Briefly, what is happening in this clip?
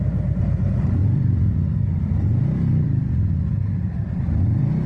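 Harley-Davidson Street Glide's V-twin engine idling steadily.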